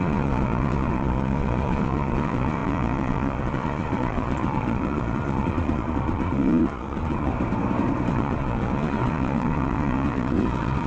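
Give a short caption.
Dirt bike engine running under way, its pitch holding steady for stretches and stepping up and down with throttle and gear changes, with a few brief drops in revs.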